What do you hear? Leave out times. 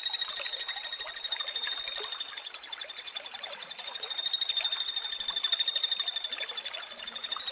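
Common flameback woodpecker (pelatuk bawang) calling in a continuous, fast, even rattle.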